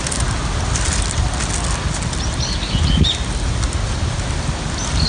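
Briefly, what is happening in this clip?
Outdoor ambience: a steady low rumble.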